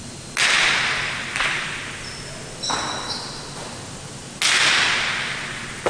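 Jai alai pelota striking the fronton walls and floor during a serve and rally: five sharp cracks, each echoing through the large court, the loudest about half a second in and again near the middle. A short high squeak comes about three seconds in.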